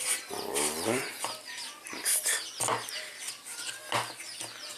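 A hand squishing and mixing a wet flour, egg and crushed eggshell mixture in a plastic bowl, with a few sharp clicks and knocks, the loudest about three and four seconds in. A short voice-like call sounds about a second in.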